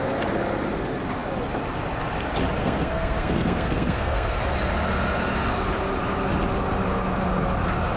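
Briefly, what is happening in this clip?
Road traffic in a city: motor vehicles running and passing, heard steadily from a road bike on the move.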